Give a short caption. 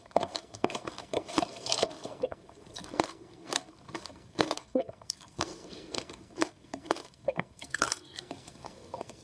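Close-miked crunching and chewing of mouthfuls of matcha-soaked shaved ice, a dense run of sharp, irregular crunches.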